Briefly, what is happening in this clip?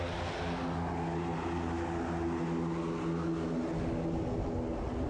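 Engine and propeller of a single-engine skydiving jump plane running steadily. Its tone jumps abruptly in pitch and level a few times.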